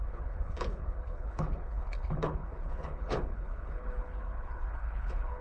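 Hand tools working screws out of the sheet metal at the front of a square-body Chevy pickup: about five sharp metal clicks and scrapes between a half and three and a half seconds in, over a steady low rumble.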